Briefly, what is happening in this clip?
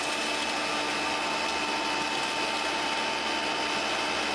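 Electric hammer mill grinding grain: a steady, loud rush of motor, rotor and airflow with several steady hums running through it.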